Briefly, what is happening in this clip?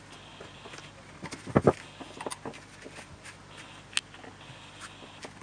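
A screwdriver clicking, scraping and knocking against the plastic and metal housing of a BMW E38/E39 auxiliary coolant pump while it is pried open by hand, with irregular sharp clicks spread throughout and parts knocked against a wooden workbench.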